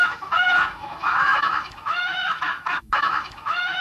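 Chickens clucking: a run of short, repeated calls, about two a second.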